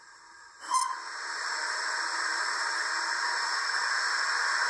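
Recorded steam hiss from a Zimo sound decoder in an OO gauge Hornby D16/3 model locomotive, played through the model's small speaker. It starts suddenly about a second in and then holds as a long, steady hiss.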